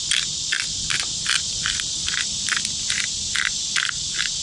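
Insects droning steadily in the background, with a short chirp repeating about two or three times a second.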